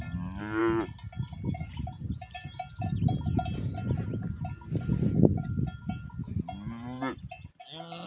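Cattle mooing three times, each call rising in pitch: once about a second in, then twice near the end. Collar bells tinkle faintly throughout, over a low rumbling noise that is loudest around the middle.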